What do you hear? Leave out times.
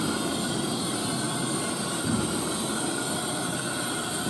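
W.G. Bagnall narrow-gauge steam tank locomotive hissing steam steadily.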